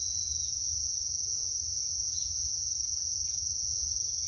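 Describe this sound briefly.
Steady, high-pitched insect chorus that drones on without a break, over a low steady rumble.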